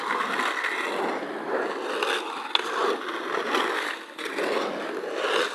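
Skateboard wheels rolling and grinding over the rough, debris-strewn surface of an empty swimming pool as the rider carves the walls, a continuous gritty rolling noise that ends abruptly.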